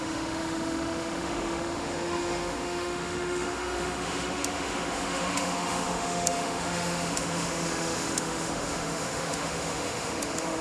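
ASP 91AR two-stroke glow engine of a radio-controlled Groovy 50 3D aerobatic model plane running in flight, its pitch slowly rising and falling as the plane manoeuvres.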